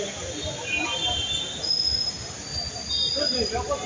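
Busy street ambience of background voices and traffic, with several thin high-pitched tones each held for up to about a second.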